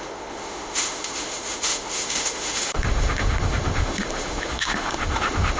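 A ring-pull tin can being opened by hand, with a sharp click about four and a half seconds in as the tab breaks the lid's seal, among smaller rustles and clicks. A dog is panting close by.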